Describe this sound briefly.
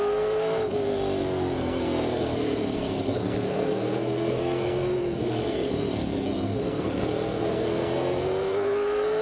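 Race car engine heard onboard at racing speed, its revs rising and falling repeatedly as it accelerates and lifts through the figure-8 lap.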